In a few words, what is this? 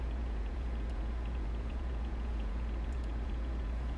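hum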